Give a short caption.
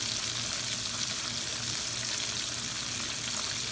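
Breaded chicken cutlets shallow-frying in oil in a pan: a steady sizzle with fine crackling.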